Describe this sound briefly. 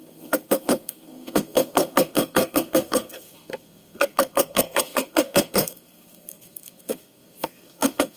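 Hand tools cutting a clamped hardwood block.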